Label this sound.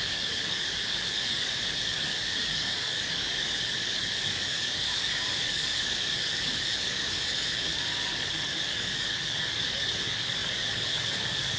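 insects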